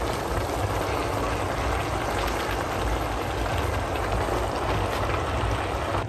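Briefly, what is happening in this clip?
Masala and oil sizzling steadily in a kadai on high flame under a heap of freshly added spinach.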